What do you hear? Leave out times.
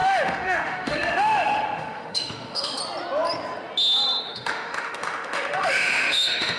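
Basketball game in a gym: a basketball bouncing on the hardwood court and sneakers on the floor, amid shouting voices of players, coaches and spectators that echo in the hall.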